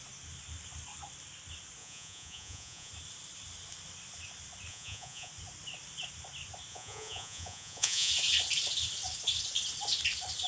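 Chickens clucking in the background while a clear plastic bag over a grafted durian seedling is handled, with a louder stretch of plastic crinkling starting about two-thirds of the way through and two quick scissor snips near the end.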